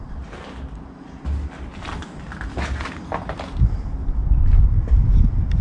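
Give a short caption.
Wind rumbling unevenly on the microphone.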